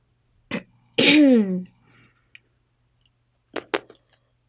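A person clearing their throat: a short burst, then a loud breathy voiced sound falling in pitch, about a second in. Near the end come four or five sharp clicks in quick succession.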